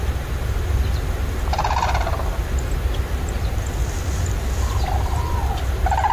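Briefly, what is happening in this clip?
Red-crowned cranes calling.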